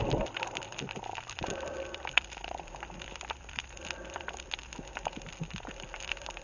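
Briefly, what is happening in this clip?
Underwater reef ambience: a dense, irregular crackle of sharp clicks.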